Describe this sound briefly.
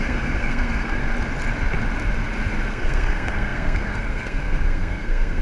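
Moped riding through city traffic: wind rushing over the microphone over the steady running hum of the bike and surrounding traffic.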